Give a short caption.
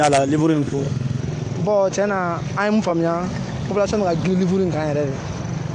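A man talking, with a steady din of street traffic underneath.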